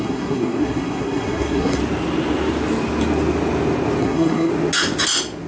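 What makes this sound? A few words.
dishes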